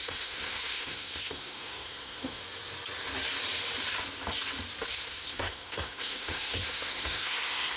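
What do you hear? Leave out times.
Ground beef frying and sizzling in olive oil in a steel pot, starting to brown, while a utensil stirs and breaks it up, scraping and knocking against the pot.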